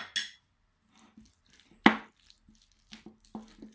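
Spatula mixing chopped boiled egg with mayonnaise in a plate: wet squishing with a run of knocks and scrapes of the spatula on the plate, the loudest about one and a half seconds in.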